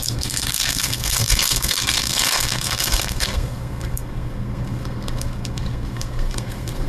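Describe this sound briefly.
A trading-card pack's plastic wrapper being torn open and crinkled in the hands.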